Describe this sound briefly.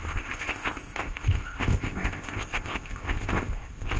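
Mountain bike clattering down a rocky trail: a rapid, irregular run of knocks and rattles as the tyres and frame hit rocks and roots.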